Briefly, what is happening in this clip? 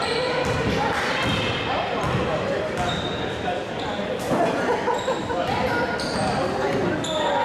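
Basketball being dribbled on a hardwood gym floor, with repeated bounces, short high squeaks of sneakers on the court, and indistinct shouts and chatter from players and spectators echoing in the gym.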